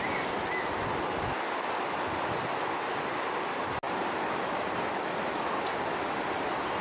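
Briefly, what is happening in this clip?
Steady rush of river water running over rocky rapids, with a few short high bird chirps over it.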